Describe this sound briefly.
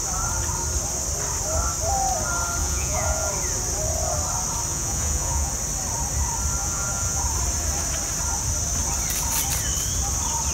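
Steady, high-pitched drone of insects in woodland, with scattered faint chirps.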